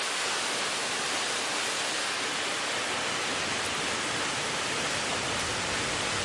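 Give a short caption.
Reekie Linn waterfall in spate: a steady, loud rush of heavy brown floodwater pouring through a rocky gorge.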